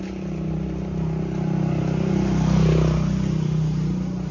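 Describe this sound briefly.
A motor vehicle engine passing close by.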